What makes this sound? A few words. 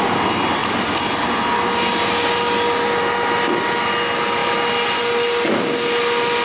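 electric fan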